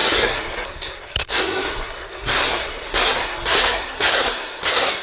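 Pump-action shotgun (a Mossberg 590A1) firing a fast string of about six shots, coming quicker in the second half at roughly one every 0.6 s. Each shot is a sharp blast with a trailing echo.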